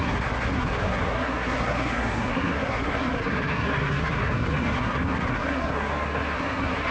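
Airbus A350-1000's twin Rolls-Royce Trent XWB-97 turbofans at takeoff thrust: a steady jet rumble and roar as the airliner rotates and lifts off.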